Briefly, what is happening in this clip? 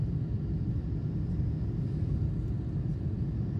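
Steady low rumble of engine and airflow noise inside the cabin of a Boeing 747-8 on final approach with its flaps extended.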